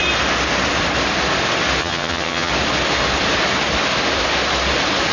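Steady, faint hiss of background noise with no speech or other event: the recording's own noise floor.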